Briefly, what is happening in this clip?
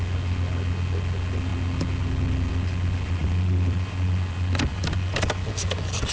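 A steady low hum.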